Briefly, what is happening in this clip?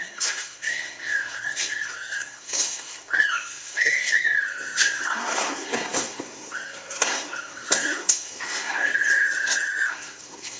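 Rapier blades clicking and clashing in a fencing bout, with scuffs of footwork.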